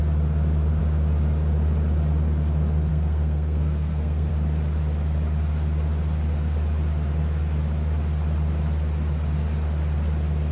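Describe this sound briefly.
Yamaha outboard motor running steadily as the boat cruises, with water and wind noise on the microphone.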